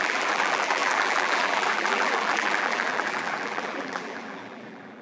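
Audience applauding, fading away over the last two seconds or so.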